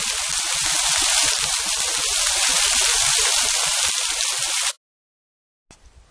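Small waterfall, thin streams of water pouring and splashing down a rock face, a steady hiss that cuts off suddenly about four and a half seconds in.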